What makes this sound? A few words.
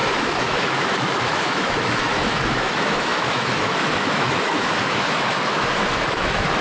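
stream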